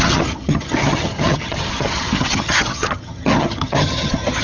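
Cardboard box and foam packing being handled: irregular rustles, scrapes and light knocks.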